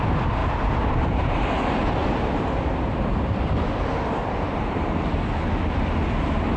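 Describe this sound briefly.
Wind buffeting the microphone over the steady hum of road traffic, with small waves lapping against the sea wall.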